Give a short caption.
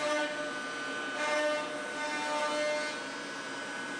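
C.R. Onsrud 148HD25 CNC machining center's spindle and end mill cutting thick friction-stir-welded aluminum: a steady pitched cutting whine with several overtones over a rough noise.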